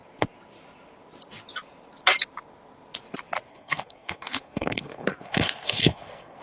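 Handling noise from a hand working a video-call device close to its microphone: a scattered run of sharp clicks and taps, with a denser stretch of scraping and rubbing about four and a half to six seconds in.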